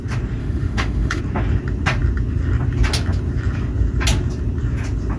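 Small irregular clicks of a precision screwdriver turning a screw out of a diecast model truck's plastic base, with light handling of the plastic chassis.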